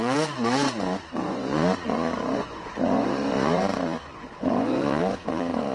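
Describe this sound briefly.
2002 Honda CR125's single-cylinder two-stroke engine revving hard and dropping off over and over as the dirt bike is ridden along a rough trail.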